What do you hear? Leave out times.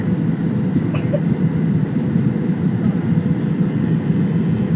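Steady low drone of the jet engines and rushing airflow heard inside the cabin of a Boeing 737 airliner in flight.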